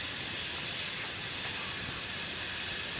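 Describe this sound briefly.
Distant CSX freight train approaching, heard as a steady low rumble.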